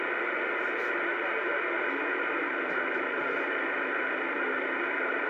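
Bearcat CB radio on AM channel 28 giving out a steady static hiss from its speaker between transmissions, with no voice on the channel. A faint low steady tone joins the hiss about two seconds in.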